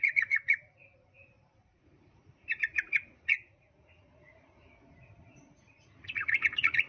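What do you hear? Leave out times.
Yellow-vented bulbul giving short bursts of rapid chattering calls, about seven bursts with pauses between them.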